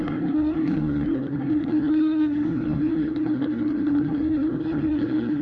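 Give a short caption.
A farm machine's engine running steadily under load, a strong even hum whose pitch lifts slightly for a moment a few times.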